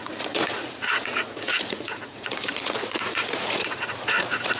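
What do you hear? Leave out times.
Gift-wrapping paper crinkling and rustling in irregular bursts as a wire fox terrier paws at and noses into a wrapped present.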